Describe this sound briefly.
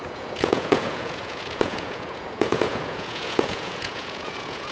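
Aerial fireworks going off.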